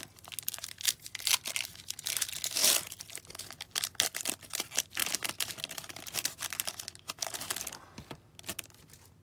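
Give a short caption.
Foil wrapper of a hockey card pack being torn open and crinkled.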